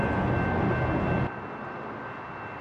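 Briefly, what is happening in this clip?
Railroad grade-crossing warning bell ringing steadily over the rumble of trains at the crossing.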